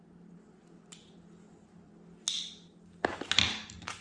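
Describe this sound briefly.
A package being opened by hand: a sharp snap.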